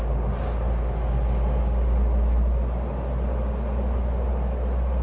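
A steady, loud low mechanical hum, like a running motor or engine, with a rough noisy layer above it that does not change.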